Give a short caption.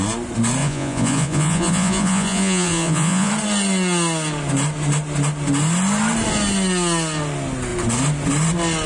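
Nissan Sentra B13's four-cylinder engine, fitted with a high-flow air filter, revved again and again while parked. Its pitch climbs and falls in short blips.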